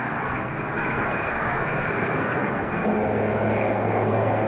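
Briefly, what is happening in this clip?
Armstrong Whitworth Apollo airliner's four Armstrong Siddeley Mamba turboprop engines during a flypast.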